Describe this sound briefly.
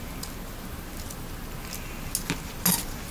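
Bonsai scissors snipping twigs off a Korean hornbeam bonsai: short, sharp metallic clicks, about a dozen in small clusters spread irregularly, with a quiet background between them.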